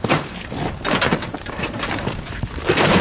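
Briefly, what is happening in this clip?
A heavy fabric carry bag being handled and packed by hand: rustling with scattered knocks.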